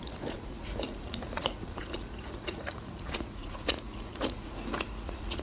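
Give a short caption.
A person chewing a mouthful of steamed manti dumpling: a steady run of soft, wet mouth clicks.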